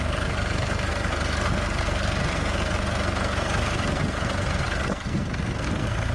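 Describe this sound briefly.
2000 New Holland TL80 tractor's 238.6 cubic-inch diesel engine running steadily, with its front Sweepster hydraulic broom turning and brushing over gravel. One sharp click late on.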